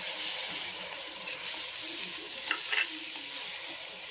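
Green masala paste frying and sizzling in hot oil with onions and tomatoes, stirred with a silicone spatula against the metal pot, with a few brief scrapes about two and a half seconds in.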